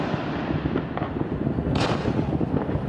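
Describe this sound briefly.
Many fireworks going off at once: a continuous crackle and rumble of bursts.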